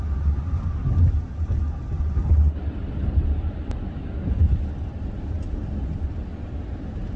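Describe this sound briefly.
Car driving on a snow-covered road: a loud, steady low rumble of tyres and wind on the microphone.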